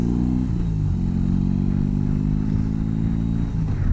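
Motorcycle engine heard while riding, with wind and road noise. The engine note dips about a second in, then climbs gradually as the bike pulls away.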